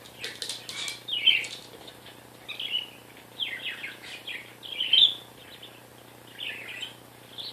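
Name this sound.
parakeet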